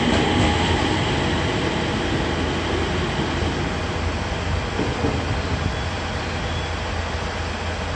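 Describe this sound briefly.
Electric train accelerating along the station tracks.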